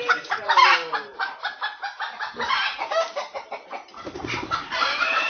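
Chickens clucking and calling in quick short notes at close range, with a longer, drawn-out rising-and-falling call near the end that fits a rooster crowing.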